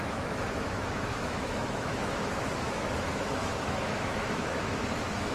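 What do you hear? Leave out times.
Steady rushing noise of steam pouring off a near-boiling hot-spring pond, the water coming out at about 98 °C.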